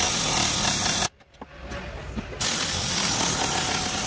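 Pneumatic impact wrench running in two bursts on a front suspension bolt at the steering knuckle, the first about a second long, the second nearly two seconds after a short pause.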